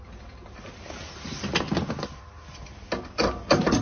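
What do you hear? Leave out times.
Hand tools and metal plumbing fittings being worked under a sink: irregular sharp clicks and knocks, a few louder than the rest.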